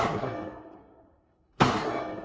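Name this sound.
gunshot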